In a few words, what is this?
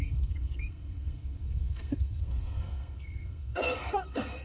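cough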